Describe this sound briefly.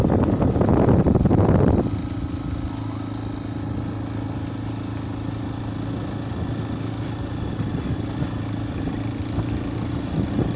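Vehicle engine running steadily while driving along a dirt road.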